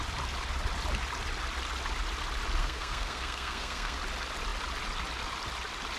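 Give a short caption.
Small woodland waterfall cascading through a narrow rock cleft: a steady, loud rush of splashing water.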